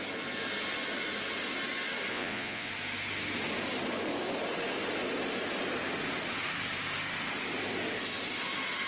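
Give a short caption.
StrojCAD D9 double-bladed circular sawmill running through spruce.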